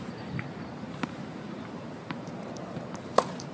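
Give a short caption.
Tennis balls on a hard court: a run of sharp, unevenly spaced pops and taps from balls bouncing and being struck by a racket.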